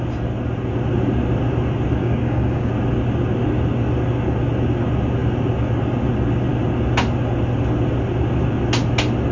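Steady low mechanical hum with an even hiss, from a fan or small motor running, with a few light clicks about six and a half and eight and a half seconds in.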